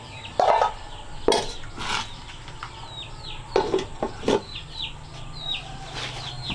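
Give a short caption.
Chickens calling: many short, high, falling peeps in quick succession, with a few sharp knocks scattered among them.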